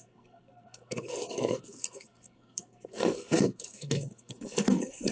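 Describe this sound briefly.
Taped cardboard case being opened by hand: packing tape cut and torn, flaps pulled back, cardboard scraping and rustling in a quick run of noisy strokes.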